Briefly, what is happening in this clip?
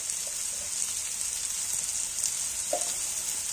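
Chopped onions frying in hot mustard oil in a pan: a steady high sizzle, with a couple of faint clicks.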